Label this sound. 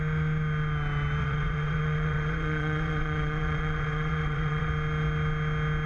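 RC airplane motor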